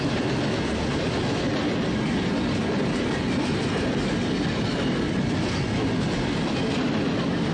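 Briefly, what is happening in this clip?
Freight cars of a BNSF train rolling past close by at steady speed: a continuous rumble of steel wheels on rail with the clickety-clack of wheels over rail joints.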